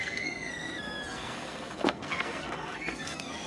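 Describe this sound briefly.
A creaky door swinging on its hinges.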